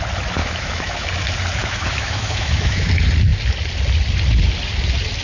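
Water splashing from the tiers of an outdoor tiered fountain and trickling into its basin, a steady splashing, with a few low bumps past the middle.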